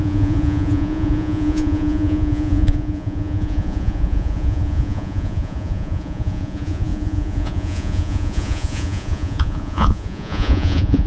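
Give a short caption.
Steady low rumble and hum inside a Hitachi Class 803 electric train carriage standing at the platform.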